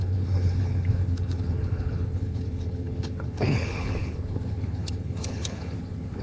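A small motor humming steadily. About three seconds in there is a short sound that falls in pitch.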